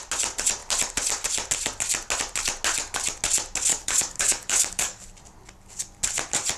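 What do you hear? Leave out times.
A tarot deck being shuffled by hand, overhand-style.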